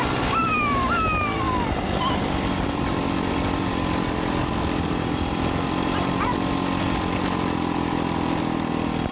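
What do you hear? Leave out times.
Go-kart's small petrol engine running steadily and loud.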